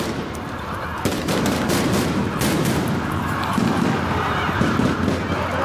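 Riot clash in the street: a rapid, irregular series of sharp bangs and pops, stun-grenade and firecracker-like, over a dense background of crowd and street noise.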